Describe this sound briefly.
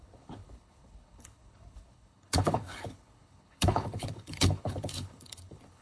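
Knife chopping on a wooden cutting board.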